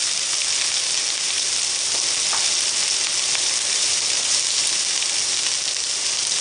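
Shrimp frying in oil in a nonstick skillet over medium-high heat: a steady sizzling hiss with scattered small pops and crackles.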